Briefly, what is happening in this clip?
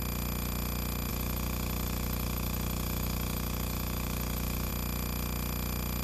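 A loud, steady machine-like drone that does not change at all.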